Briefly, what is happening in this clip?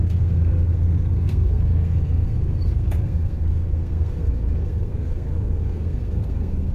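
Cabin sound of an Alstom LINT diesel multiple unit under way: a steady low diesel drone and rail rumble, with the engine note shifting in pitch now and then and scattered light clicks from the track.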